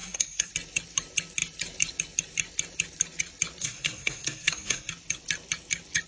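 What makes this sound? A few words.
egg beating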